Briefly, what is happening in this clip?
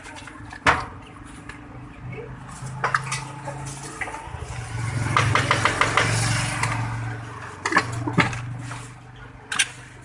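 Jhal muri mix of puffed rice and spices being shaken in a lidded red plastic jug, with plastic clatter and knocks. There is a run of quick rattles.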